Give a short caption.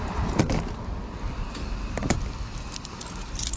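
A bunch of keys jangling, with scattered clicks and knocks, as a hand works at a truck's roof rack, over a steady low rumble.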